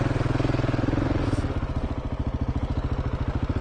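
KTM 690 Enduro's single-cylinder engine running steadily at low speed as the bike is ridden along a dirt track. A rougher noise riding over the engine eases about halfway through.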